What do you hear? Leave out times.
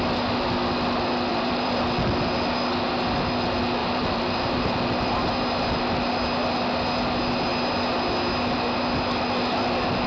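Drilling rig machinery running with a loud, steady roar while pipe is pulled out of the hole.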